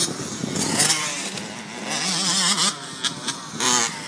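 Motocross bikes' engines revving, the pitch rising and falling as the riders open and close the throttle.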